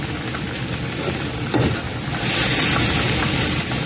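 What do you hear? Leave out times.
A metal serving spoon scooping fried potatoes, sausage and vegetables out of a hot skillet onto a plate.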